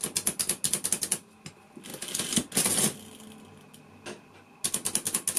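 1971 Olivetti Prima 20 mechanical adding machine being test-cycled twice: each time a quick run of ratcheting clicks, then a denser clatter of the mechanism, with a quiet gap of about two seconds between the two cycles.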